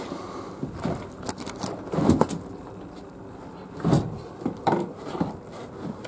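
Scattered light knocks, scrapes and rustles of someone handling things among shelves and loose papers, with a cluster of knocks about one to two seconds in and a few more later.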